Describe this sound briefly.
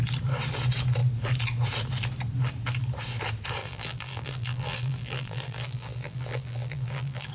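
A person chewing and slurping strands of baked spaghetti squash, with many small wet mouth clicks throughout.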